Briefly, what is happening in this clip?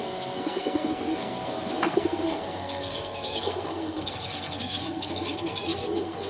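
Fantail pigeons cooing, a low rolling coo repeated over and over.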